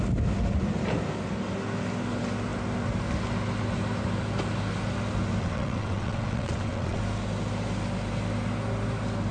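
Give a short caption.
Diesel engine of a Sumitomo S265 long-reach excavator running steadily as it digs.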